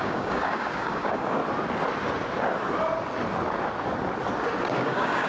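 Ice skates gliding and scraping across a rink under a steady rush of wind on a skater's body-worn camera microphone, with one sharp click about four and a half seconds in.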